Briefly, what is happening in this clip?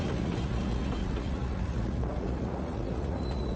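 Gwalior narrow-gauge passenger train running, heard from an open coach doorway: a steady, loud noise of wheels on the track.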